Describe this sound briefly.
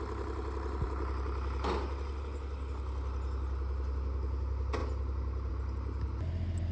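John Deere farm tractor's engine running at idle, a steady low drone.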